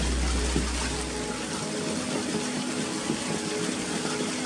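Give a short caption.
Heavy rain mixed with hail pouring down onto roofs, a dense, steady hiss.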